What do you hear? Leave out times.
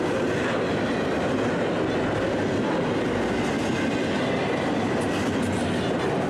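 Double-stack intermodal well cars loaded with containers rolling past close by: a loud, steady rumble and clatter of steel wheels on the rail, with a few brief high wheel squeals.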